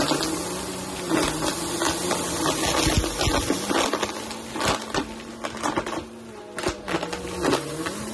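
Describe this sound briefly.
Bissell Helix upright vacuum running on carpet, its motor hum stepping up and down in pitch as it is pushed and pulled, while red lentils are sucked up with a steady rattle of small clicks.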